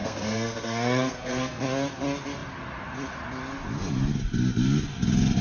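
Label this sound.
dirt bike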